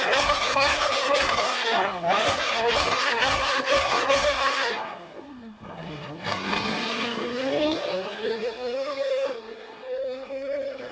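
Ferrari 458 Speciale's V8 revved in a series of quick blips, the note jumping up and down. The car then pulls away with a long rising note, a short dip about nine and a half seconds in, and the sound fading toward the end.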